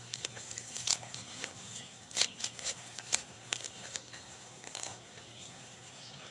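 Metal hand digger cutting and scraping into turf and soil: a string of sharp strikes and scrapes, then loose dirt being pulled out of the hole by gloved hands. A low steady hum runs underneath and stops about four and a half seconds in, when a faint higher steady tone takes over.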